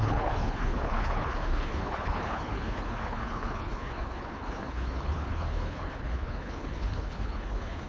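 City street traffic: cars driving past, one passing close around the start, over a steady low rumble that slowly eases off.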